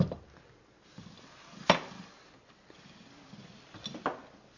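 Several sharp, irregularly spaced knocks and clicks as a seat belt retractor assembly is handled and set against a wall.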